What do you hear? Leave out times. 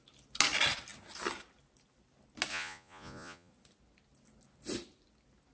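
A person eating noodles: chewing, with a series of short loud slurps.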